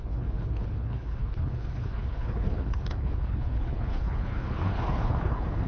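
Wind buffeting the microphone during a fast downhill ride: a steady low rumble with road hiss over it, a few light ticks about one and a half to three seconds in, and the hiss swelling about four and a half seconds in.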